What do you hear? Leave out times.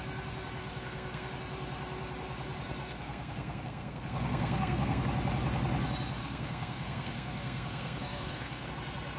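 Homemade bandsaw mill running steadily, its blade ripping lengthwise through a teak beam over a constant drone from the drive.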